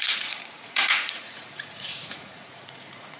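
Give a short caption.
A rubber protective case being fitted onto a OnePlus Nord CE 2 5G phone.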